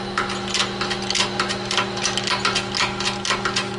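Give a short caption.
Hydraulic shop press seating a ball bearing on a pump shaft.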